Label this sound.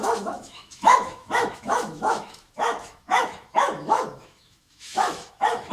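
dog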